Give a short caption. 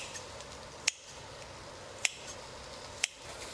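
Kitchen scissors snipping grilled lamb chops held in steel tongs over a wire grill grate.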